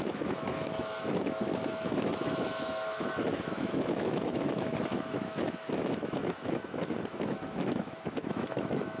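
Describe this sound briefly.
Storm wind buffeting the microphone in heavy gusts over a Stadler electric train running past, which gives a steady mid-pitched electric hum that comes and goes under the wind.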